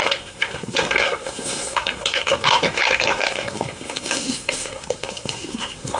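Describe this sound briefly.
Dog eating dry kibble from a plastic slow-feeder bowl: crunching and licking, with kibble and muzzle clicking and rattling against the plastic in irregular bursts.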